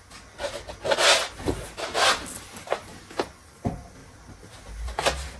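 Clothes rustling faintly as they are handled and folded, in short swishes, with a few soft knocks later on.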